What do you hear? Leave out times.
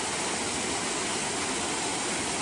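A small waterfall pouring over rock: a steady rush of falling, splashing water, heard close to the falls.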